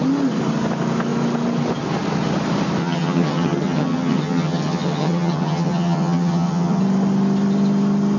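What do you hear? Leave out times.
Race car's engine heard from inside the cabin, pulling hard on track with a steadily climbing note.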